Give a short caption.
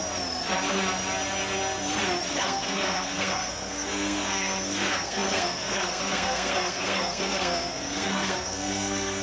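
Micro collective-pitch RC helicopter with dual brushless motors in flight: a high-pitched motor whine that wavers up and down continuously as the throttle and pitch change, over the buzz of the spinning rotor blades.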